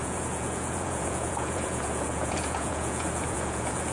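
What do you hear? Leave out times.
An electric fat bike rolling along a dirt trail, a steady rushing noise with a few knocks, over a constant high insect buzz. After an abrupt cut the rolling stops and the buzz goes on, with a few sharp clicks.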